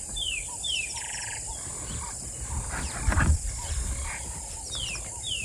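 A small bird singing a repeated phrase: three quick falling whistles followed by a short buzzy trill, heard twice. A low thump comes about halfway through, over a steady high hiss.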